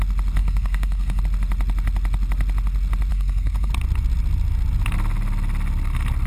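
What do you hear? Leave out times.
ATV engine heard from on board, running steadily at low trail speed.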